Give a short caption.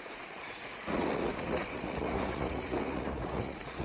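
Hardtail mountain bike descending a dirt trail: tyres rumbling over loose dirt, small rattling clicks from the bike over bumps, and wind on the microphone.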